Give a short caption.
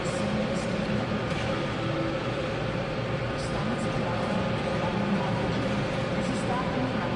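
Busy railway station ambience: a steady wash of train and platform noise with indistinct voices, scattered clicks and a steady hum.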